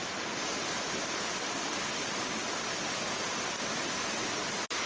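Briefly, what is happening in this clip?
Rushing water of a nearby stream, a steady loud hiss with no break except two brief dropouts.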